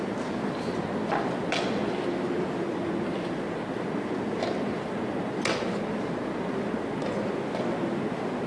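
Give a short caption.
Steady murmur of a busy playing hall, broken by about six sharp clicks and knocks at irregular spacing: chess pieces set down on a wooden board and chess clock buttons pressed as moves are made.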